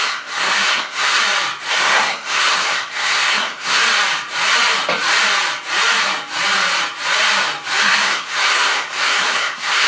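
Moving parts of a monkey-bar training rig rasping back and forth as it is worked forward and rearward, in an even rhythm of about two strokes a second.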